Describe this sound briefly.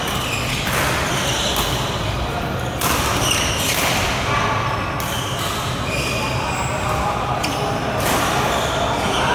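Badminton doubles rally: a series of sharp racket-on-shuttlecock hits, with rubber-soled shoes squeaking on the court mat as the players move.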